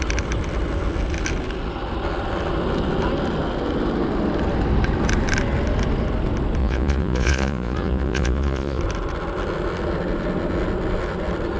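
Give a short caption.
Segway Ninebot ES4 electric scooter ridden over city pavement, its solid tyres rumbling steadily. Frequent short knocks and rattles come through as it jolts over bumps.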